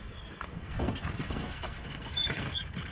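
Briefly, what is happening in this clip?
Wind buffeting the microphone while a loaded kayak is pulled along on its C-Tug kayak cart, with scattered clicks and rattles and a few short high squeaks.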